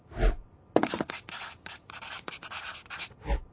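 Marker pen scratching across a whiteboard in a quick run of short strokes for about two seconds, with a dull thud just before and another near the end.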